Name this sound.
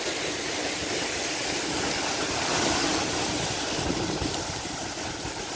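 sea waves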